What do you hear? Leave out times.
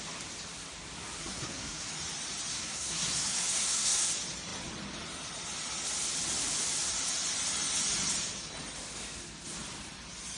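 Hexagonal gabion wire-mesh weaving machine running.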